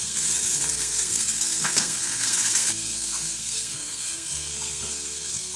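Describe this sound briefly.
Yakisoba frying in a pan with a steady sizzle.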